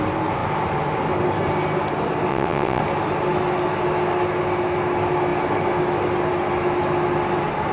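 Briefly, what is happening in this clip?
Bus interior while driving: the engine and the road noise run steadily, with a low hum and a few held whining tones, and voices are faintly heard in the background.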